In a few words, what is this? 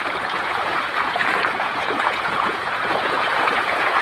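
fish splashing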